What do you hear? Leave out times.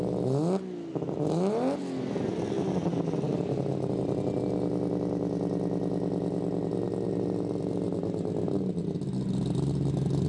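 Nissan Skyline GT-R R33's twin-turbo RB26DETT straight-six starting up.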